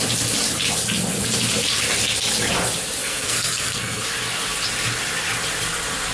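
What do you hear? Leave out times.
A person showering: the shower spray runs steadily, hissing and splattering as the water breaks on the body and the shower floor.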